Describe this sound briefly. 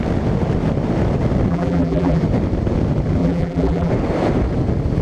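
Wind rushing and buffeting over the microphone of a camera riding on a moving 125 cc motorcycle, with the bike's engine running at cruising speed underneath.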